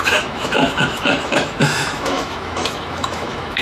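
Chewing and crunching of candy-shelled M&M's chocolates, a run of short crunches in the first couple of seconds, then a single sharp click near the end.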